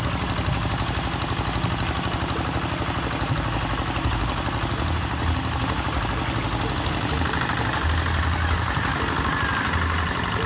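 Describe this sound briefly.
The Kubota diesel engine of a hand tractor running steadily while plowing a rice paddy, with a low, uneven chugging.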